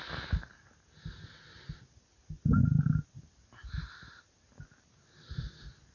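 A hungry, empty human stomach gurgling and rumbling in several short, irregular bouts, the loudest about halfway through; all it holds is water.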